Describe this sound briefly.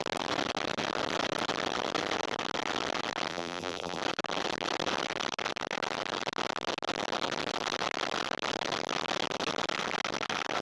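Formula Vee race car's air-cooled Volkswagen flat-four engine running hard, recorded on board.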